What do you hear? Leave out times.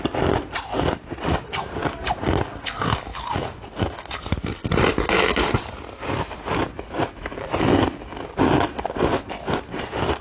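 Frosty honeycomb-shaped block of ice being bitten and chewed: steady crackling crunches.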